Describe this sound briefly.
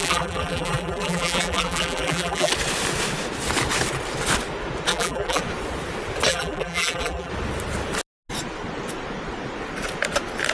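Camping cookware being unpacked by hand: a metal mug and its lid clinking and scraping, with the rustle of a nylon stuff sack, in scattered clicks and scrapes.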